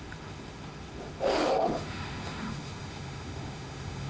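A brief scraping rub, about one and a half seconds in, of plastic drawing instruments sliding over paper on a drawing board, over a faint steady hum.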